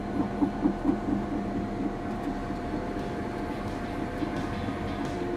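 CAT D6 bulldozer running, with a rapid clanking of its steel tracks, about four a second, for a couple of seconds as it moves off, then a steady drone.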